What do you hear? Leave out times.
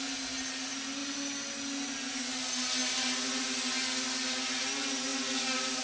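Four Parkzone 480 960kv brushless motors spinning the propellers of a homemade wooden H-frame quadcopter, a steady buzzing whine as it lifts off and hovers.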